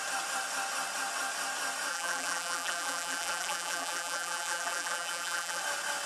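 Starter motor cranking a rebuilt Mitsubishi 4G63T stroker engine with its spark plugs out, a steady even whirring turnover with no firing, to build oil pressure before first start. It stops abruptly near the end.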